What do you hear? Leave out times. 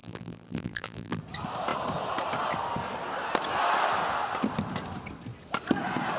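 Badminton doubles rally in a large arena.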